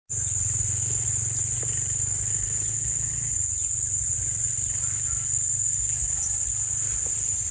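A steady, unbroken high-pitched insect chorus, with a low rumble underneath; it starts a fraction of half a second in, after a short silence.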